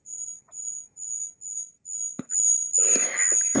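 A high-pitched insect chirp repeats about three times a second and turns into a steady trill about two and a half seconds in. A voice starts near the end.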